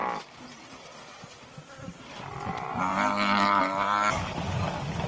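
African (Cape) buffalo bawling: a short call at the start, then a longer, louder wavering call about three seconds in, during a lion attack on the herd.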